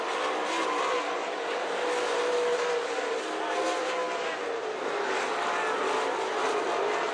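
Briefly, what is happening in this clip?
Dirt late model race cars running at speed on a dirt oval, several V8 engines at high revs whose pitch rises and falls as the cars work through the turns.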